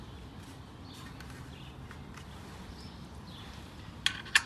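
Two sharp clicks about a third of a second apart near the end, from hands and tools working on a motorcycle radiator guard as its mounting screws are fitted and tightened, over faint steady background noise.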